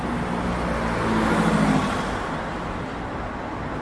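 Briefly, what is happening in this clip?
City street traffic: cars driving past one after another, each pass swelling and fading.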